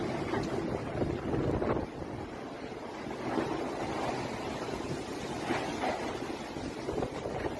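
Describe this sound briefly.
Heavy rainstorm.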